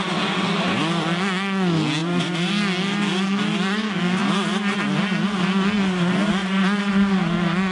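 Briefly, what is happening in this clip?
Several two-stroke motocross bikes racing, their engines revving up and down as overlapping rising and falling whines over a steady engine drone.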